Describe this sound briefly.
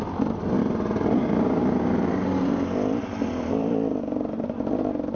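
Enduro motorcycle engine heard close up from on the bike, revving up and down over and over as the throttle is worked along a rough trail, with a few sharp knocks.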